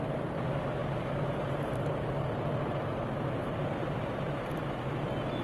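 GE diesel-electric freight locomotives working hard under load, a steady deep engine drone heard from a distance as they haul a long, loaded potash train upgrade.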